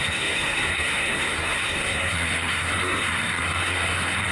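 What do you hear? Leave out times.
Racing kart engine running hard at race speed, heard from a camera mounted on the kart. It drones loud and steady with little change in pitch, over a dense rush of noise, and the other kart running just ahead adds its own engine sound.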